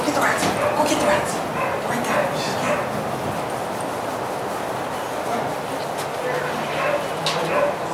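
A dog barking and yipping now and then over indistinct voices of people standing around.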